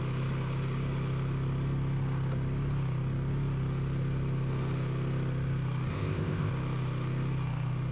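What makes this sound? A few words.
ATV engine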